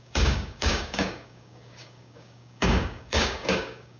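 Small rubber ball thrown against a wall and caught, twice: each round is two sharp thuds about half a second apart, then a softer one.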